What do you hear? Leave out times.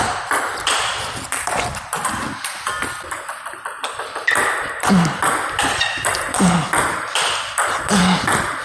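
Table tennis rally: the ball clicks off the rackets and bounces on the table in a quick, regular back-and-forth.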